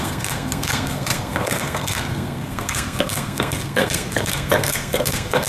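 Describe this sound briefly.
Kitchen scissors snipping through the frills (fin fringe) around the edge of a brill.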